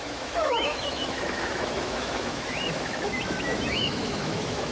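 A few short animal calls, chirp-like, over a steady rushing noise like running water. The loudest is a falling call about half a second in.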